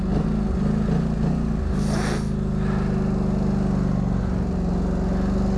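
Polaris Scrambler XP 1000 ATV's twin-cylinder engine running at steady revs as the quad rolls slowly over rough ground. A brief hiss comes a little under two and a half seconds in.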